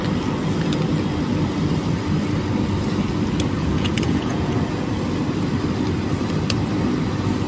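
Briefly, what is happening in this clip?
Steady low background rumble with a faint constant hum, and a few faint sharp clicks.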